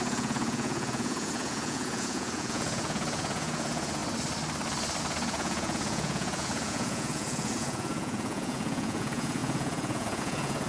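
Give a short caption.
US Navy Seahawk helicopter running close by: its twin turboshaft engines and main rotor give a steady, loud chopping roar with a thin high whine.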